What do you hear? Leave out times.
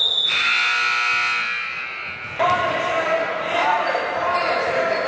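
Basketball game in a gym: a ball dribbling on the hardwood floor and players' and spectators' voices, echoing in the large hall.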